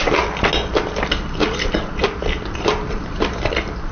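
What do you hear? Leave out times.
Close-miked chewing and biting of food: a dense, continuous run of small wet clicks and crunches.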